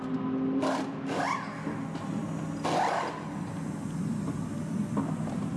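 Pneumatic wheel guns firing in short bursts during a race-car wheel change, several quick whirring bursts that rise in pitch, about a half, one and two and a half seconds in. A steady engine hum runs underneath.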